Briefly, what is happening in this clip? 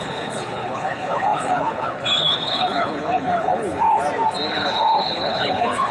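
Busy wrestling tournament hall: a steady hubbub of voices and shouts, with about eight short, steady, high whistle blasts from referees on neighbouring mats.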